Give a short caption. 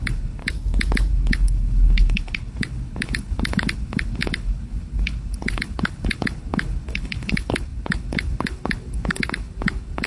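Fingertip taps on a smartphone touchscreen while typing on its on-screen keyboard.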